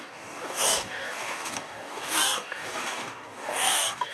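A man breathing hard and forcefully through each rep of a heavy Smith machine squat: three sharp, hissing breaths about a second and a half apart, with a few light clicks near the end.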